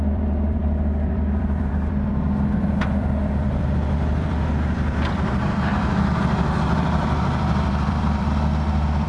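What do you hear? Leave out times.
Containerised 500 kVA diesel generator set, a Perkins engine, running steadily with no load on it (panel reading 408 V, 0 A in test mode), a deep even hum.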